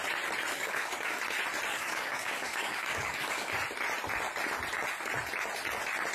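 Small theatre audience applauding steadily, many hands clapping at once.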